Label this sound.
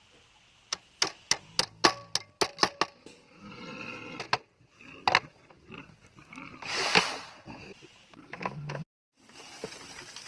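hand tool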